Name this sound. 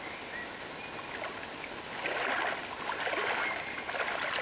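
rubber boots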